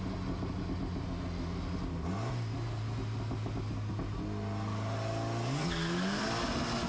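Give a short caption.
Big-turbo Volvo wagon's engine heard from inside the cabin on the road: it runs at steady revs, steps up.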